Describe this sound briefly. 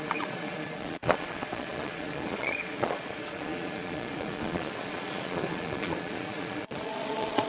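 Boats' horns sounding long, steady blasts at different pitches, several overlapping.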